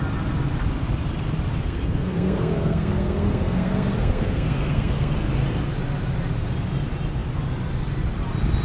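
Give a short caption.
Roadside street traffic: a steady rumble of motorcycle and car engines.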